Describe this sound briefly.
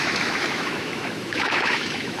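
Water splashing around a small rowboat as it is rowed.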